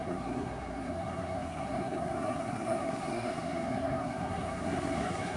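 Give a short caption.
Heavy diesel engines working hard under load: a Scania coal-hauling road train climbing a slippery grade, with a wheel loader pushing it from behind because the truck cannot make the climb on its own.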